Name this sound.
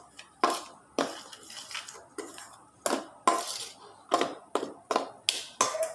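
spoon and bowl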